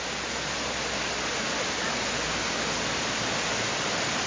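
Water rushing steadily, an even full hiss with no distinct splashes, cutting off abruptly just before the end.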